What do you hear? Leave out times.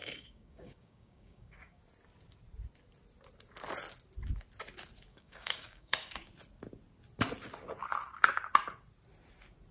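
Hands handling and squeezing plastic squishy toys over a bowl of slime. Irregular crackling, crinkling and crunching bursts come throughout, with a few short, soft thumps.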